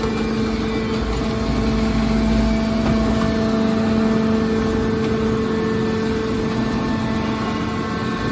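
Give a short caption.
Hydraulic scrap-metal baler's electric motor and pump unit running steadily: an even machine hum with a constant low tone.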